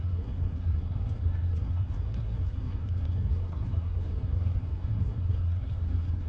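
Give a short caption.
A steady low hum runs throughout, with scattered light clicks.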